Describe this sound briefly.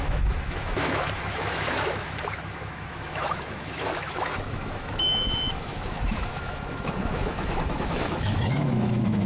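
Engine running steadily.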